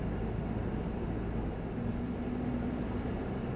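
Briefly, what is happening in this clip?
Car driving: a steady low rumble of engine and road noise.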